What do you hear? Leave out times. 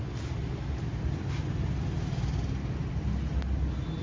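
A vehicle engine running steadily at idle, a low even hum.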